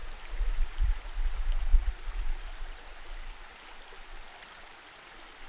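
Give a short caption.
Creek water heard underwater.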